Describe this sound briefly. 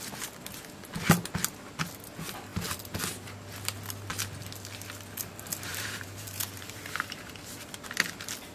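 Hands pressing, folding and smoothing a paper wrapper around a flat lithium-polymer battery pack on a wooden workbench: irregular rustling, crinkling and scraping with sharper crackles now and then.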